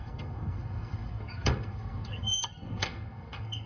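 Metal compartment doors on a service truck body being handled: clicks of the stainless paddle latches and two sharp metal clunks about 1.7 s and 3 s in, over a low steady hum.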